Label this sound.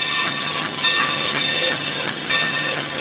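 steam whistle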